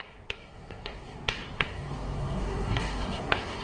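Chalk writing on a blackboard: several sharp taps of the chalk against the board, spaced irregularly, with faint scratchy strokes between them.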